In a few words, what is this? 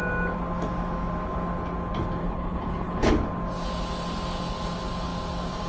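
train door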